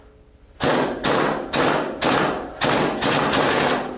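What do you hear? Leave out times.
Pneumatic impact wrench hammering the top nut of a strut assembly tight in short repeated bursts: two brief blips.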